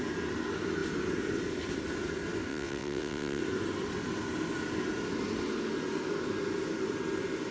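Built-in "tornado" blower fan of an airblown inflatable running steadily, a continuous whir of air with a faint high tone over it. It is working against the back-pressure of the fully inflated figure, which the owner says makes the fan sound high-pitched.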